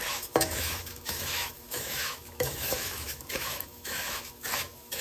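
Wooden spatula stirring and scraping raw rice grains around a nonstick frying pan, a rustling, rasping stroke about twice a second with the odd sharper click, as the rice is toasted in a little oil before the water goes in.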